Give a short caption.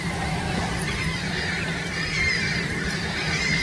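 Wind rumbling on the microphone, with faint, wavering high-pitched calls over it.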